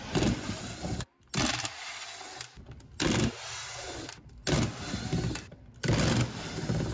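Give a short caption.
Power driver spinning out the Allen bolts that hold bicycle disc-brake rotors onto threaded hubs, in a series of short bursts.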